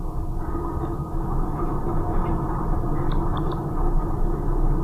Greentree Park, Kirkwood, Missouri, USA - Greentree Gate
Geophone recording of metal gate in the woods.